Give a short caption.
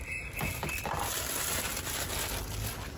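Ice clinking against a metal ladle and a plastic bag crinkling as an iced drink is ladled into a bag.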